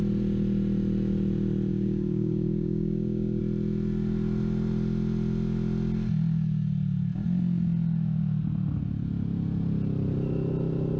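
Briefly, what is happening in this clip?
Kawasaki Vulcan S 650 parallel-twin engine running through a Delkevic 550mm slash full exhaust while the bike is ridden.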